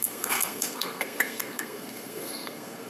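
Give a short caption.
Kittens in a cage.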